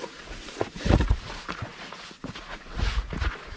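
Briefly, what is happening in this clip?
Footsteps of someone walking over a steep slope of dry grass and loose stones, irregular crunching and rustling of the vegetation underfoot.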